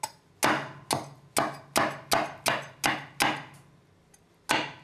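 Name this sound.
knocking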